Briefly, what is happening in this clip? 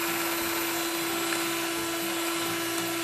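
Electric hand mixer running at one steady speed, its beaters whisking butter and sweetener in a glass bowl, with a constant motor hum.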